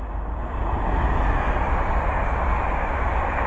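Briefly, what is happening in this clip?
An InterCity 225 electric express passing through at speed. First comes a steady hum of several tones.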